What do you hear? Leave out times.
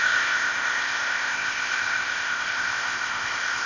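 Challenger II ultralight's pusher two-stroke engine running steadily in flight, with rushing air over the airframe.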